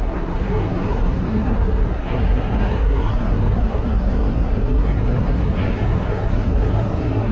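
Metro station escalator running while riding up it: a steady low rumble with a faint hum.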